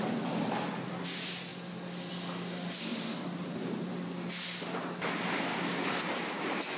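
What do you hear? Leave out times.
Hardwood sawmill machinery running: chain conveyors and rollers carrying sawn boards, a steady hum under frequent, irregular clattering knocks.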